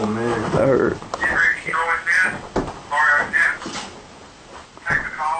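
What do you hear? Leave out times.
Telephone ringback tone, the caller's side of a ringing line, heard over the phone's speaker.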